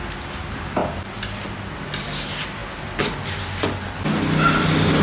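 A few sharp clicks and taps from small dogs on a hard tile floor, one nosing at a piece of kibble. Near the end a low droning hum comes in and grows louder.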